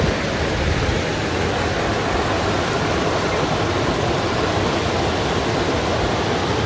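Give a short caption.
Fast mountain creek rushing over rocks and small cascades: a steady, even rush of water.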